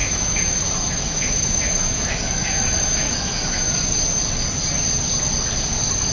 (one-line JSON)
{"title": "Ubud, Gianyar, Bali, Indonesia - Balinese Tree Frogs in the Rain", "date": "2010-01-07 06:00:00", "description": "early morning frogs in the rain, off the porch of a very quiet hotel on the outskirts on Jl Raya in the neighborhood of Ubud, Bali. recorded on Sony minidisc recorder MZ-NH1.", "latitude": "-8.52", "longitude": "115.26", "altitude": "184", "timezone": "Asia/Makassar"}